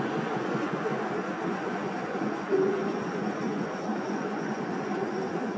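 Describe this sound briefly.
Steady road and tyre noise of a car driving at low speed, heard from inside the cabin.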